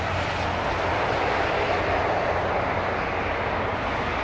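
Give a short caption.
Airbus A380's four jet engines heard from the ground, loud and steady.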